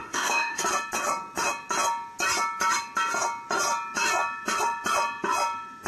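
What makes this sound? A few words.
spoon on pan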